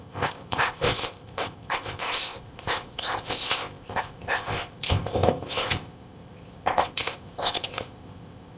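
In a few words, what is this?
brush pen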